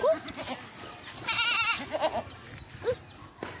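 A goat bleating: one loud, quavering bleat about one and a half seconds in, lasting about half a second.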